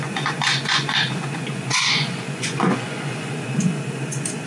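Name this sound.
screwdriver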